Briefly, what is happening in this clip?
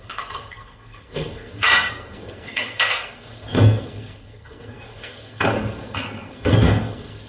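Dishes and pots clinking and knocking now and then, with a few louder knocks.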